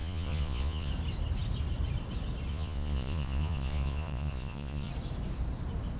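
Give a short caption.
Outdoor ambience of birds chirping.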